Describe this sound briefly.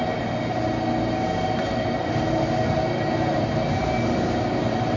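JR Kyushu 813-series electric train standing at the platform with its doors open, its onboard equipment giving a steady hum with several held whining tones.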